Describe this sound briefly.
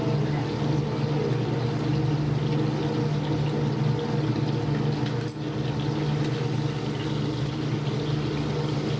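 Lobster meat sizzling as it fries in a pan of hot oil, a steady frying hiss over a constant low hum.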